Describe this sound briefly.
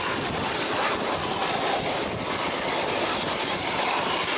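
Passenger train running, heard from an open coach window: a steady rush of wind and wheel noise.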